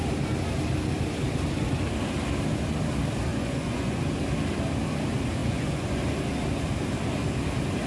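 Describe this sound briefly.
Fire-truck pump engines running steadily under the hiss of hose water jets, a loud continuous drone.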